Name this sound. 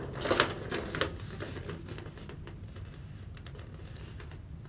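paper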